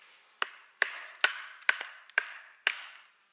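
A wooden baton striking the spine of a knife to split a short stick, six sharp knocks about half a second apart.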